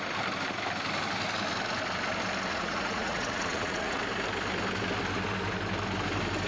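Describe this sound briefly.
Engine of a streamlined miniature railway locomotive running steadily as it travels along the track and draws up, a continuous mechanical hum.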